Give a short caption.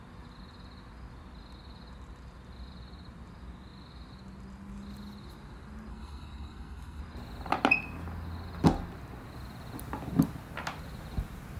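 A man's sharp gasping breaths.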